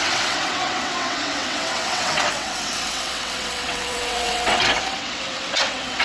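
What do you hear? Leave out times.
Caterpillar 312B hydraulic excavator's diesel engine running under load as it digs and swings.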